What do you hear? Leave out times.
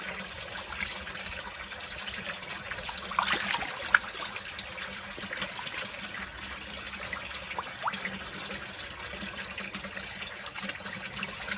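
Koi carp crowding and splashing at a pond's surface, with sloshing and gulping over a steady trickle of water. A few sharper splashes stand out.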